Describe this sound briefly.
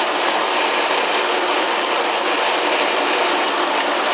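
Hacksaw blade held against the spinning steel drive shaft of a running Boice Crane bandsaw, cutting off the shaft's overhang in a steady, continuous grinding of metal on metal.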